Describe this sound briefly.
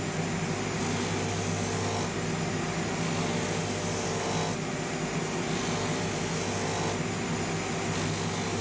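Rotary sanding disc on a shoe finishing machine running with a steady motor hum.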